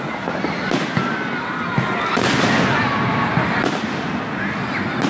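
Aerial fireworks shells bursting: about seven or eight sharp bangs at irregular intervals, the loudest about two seconds in.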